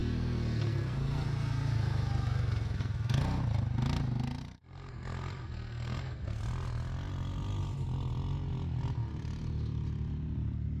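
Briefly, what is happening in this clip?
CFMoto UForce 1000 side-by-side's V-twin engine running as it drives over rough dirt trails, with rattling from the vehicle.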